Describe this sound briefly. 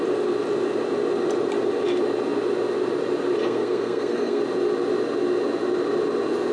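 Singer 241-12 industrial lockstitch sewing machine stitching a test seam through a vinyl strip to check the newly adjusted thread tensions. Its motor hums steadily, and several short runs of rapid needle clatter come through.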